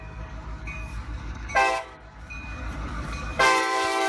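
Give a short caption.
Diesel freight locomotive air horns sounding several chord-toned blasts: a long blast, a short one, another long one.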